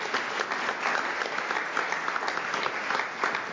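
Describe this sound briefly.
Audience applauding.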